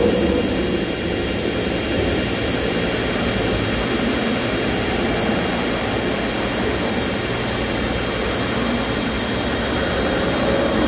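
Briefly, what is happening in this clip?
Cordless drill motor running steadily with a whine.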